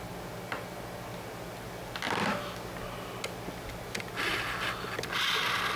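Handling noise from fingers working a cotton wick and wire leads through a small atomizer part. There are a few light clicks, a louder short rustle or knock about two seconds in, and soft rustling near the end.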